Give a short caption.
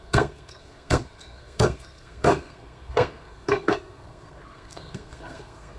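Cleaver chopping a raw chicken into pieces on a thick round wooden chopping block.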